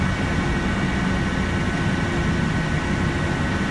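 Cabin sound of an airport automated people mover running along its guideway: a steady low rumble from the moving car with an even, high electric whine over it.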